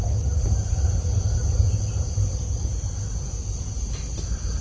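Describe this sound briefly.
A steady, high-pitched chorus of insects chirring, with a low rumble underneath.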